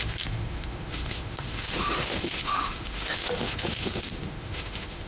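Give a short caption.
Crusty bread with a crisp crust being torn apart by hand.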